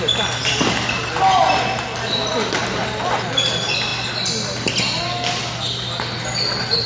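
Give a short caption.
Table tennis balls clicking off bats and tables in rallies, from this and neighbouring tables in a busy hall, over a steady background of many voices chattering and a low hum.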